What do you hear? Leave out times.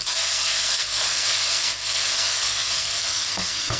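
Diced onions sizzling in hot ghee.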